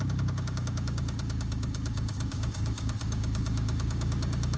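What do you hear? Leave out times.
2005 Chrysler Pacifica V6 cold-starting after sitting a week.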